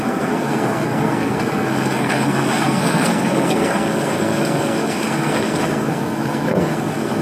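Steady outdoor background rumble like distant traffic, with one short knock about six and a half seconds in.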